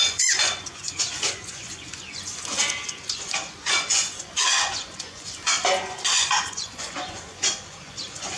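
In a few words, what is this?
animal calls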